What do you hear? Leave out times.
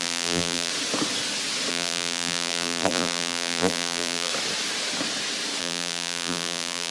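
Steady hiss of leaves rustling outdoors, with irregular soft crunches of footsteps on a gravel trail.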